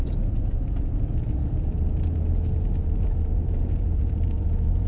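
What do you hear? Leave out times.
A car driving, heard from inside the cabin: a steady low engine and road rumble, with a few scattered sharp clicks.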